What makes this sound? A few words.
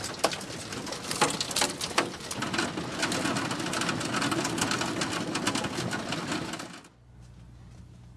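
hail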